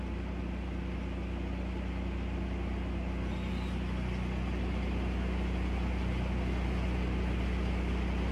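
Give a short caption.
Lucas swing-blade sawmill's petrol engine running while its circular blade cuts through a log.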